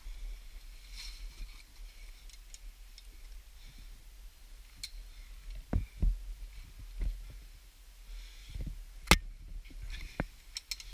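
Steady low rumble with scattered sharp knocks and clicks, the loudest coming about six and a half and nearly nine and a half seconds in.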